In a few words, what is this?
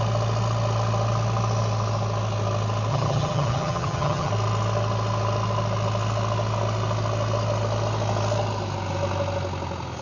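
backhoe loader engine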